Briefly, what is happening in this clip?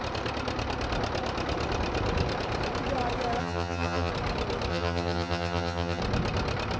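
HMT 2511 tractor's two-cylinder diesel engine running steadily with a rapid, even beat as it pulls a fully loaded sugarcane trolley whose wheels are driven from the tractor's PTO shaft. The engine is not being worked hard, because the PTO-driven trolley wheels take much of the load.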